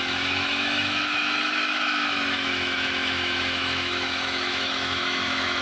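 Small two-stroke engine of a backpack power sprayer running steadily at speed, driving the pump that sends spray mist out of a long lance. The pitch wavers only slightly.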